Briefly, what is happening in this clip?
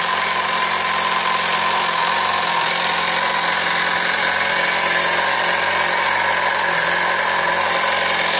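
Toyan L400 miniature inline four-cylinder model engine running steadily at a constant speed, a fast, even buzz.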